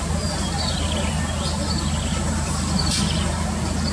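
Heavy truck-and-trailer's diesel engine running steadily at low revs while reversing, with a few short bird chirps over it.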